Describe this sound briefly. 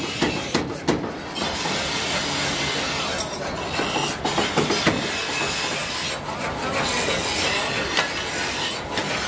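Blacksmith's forge work.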